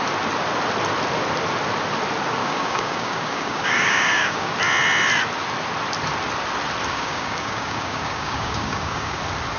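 A crow cawing twice, two harsh calls about a second apart, near the middle, over a steady faint hiss of light rain.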